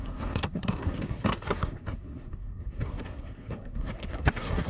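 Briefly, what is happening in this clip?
Scraping and scuffing of a person crawling on their belly through a narrow, dusty rock crawlway: clothes and shoes rubbing and knocking irregularly against dirt and stone.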